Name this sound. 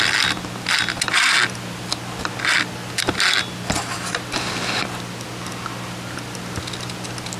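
handling noise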